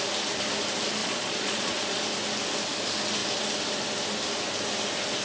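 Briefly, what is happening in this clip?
Food sizzling in a frying pan on the stove: a steady, even hiss.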